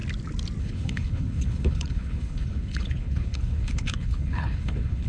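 Hobie Outback kayak on the sea: a steady low rumble of water against the hull, with scattered small clicks and knocks.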